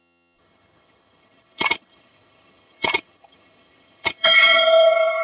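Three short sharp clicks about a second apart, then a bell-like ding that rings for about a second and cuts off abruptly.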